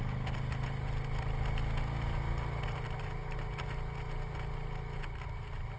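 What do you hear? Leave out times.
Victory motorcycle's V-twin engine under way.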